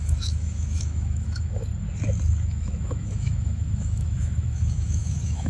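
Macaques chewing and biting corn on the cob: faint scattered clicks and crunches over a low steady rumble.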